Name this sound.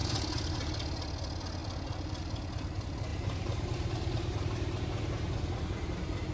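diesel locomotive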